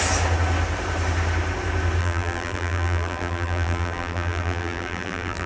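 Caltrain diesel passenger train passing through a station: the locomotive's engine gives a steady low drone over a constant hiss of wheel and rail noise.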